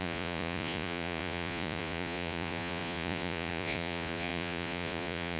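Steady, even outdoor background hiss, with one short click about three and a half seconds in.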